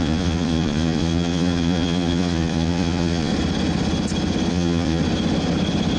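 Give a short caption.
An engine idling steadily, a loud, even low hum with no change in speed.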